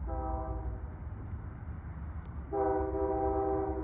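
Diesel locomotive air horn sounding a multi-note chord: a short blast near the start, then a longer, louder blast in the second half that is still going at the end. The low rumble of the approaching locomotives runs underneath.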